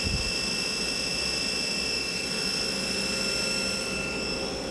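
Main spindle of a 1999 Star SV-32J Swiss-type CNC lathe running steadily at 4000 rpm: an even, high-pitched whine made of several steady tones.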